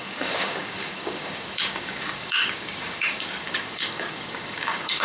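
A quiet sip from a glass, then a series of short, sharp lip and tongue smacks, about one every second, as the beer is tasted in the mouth.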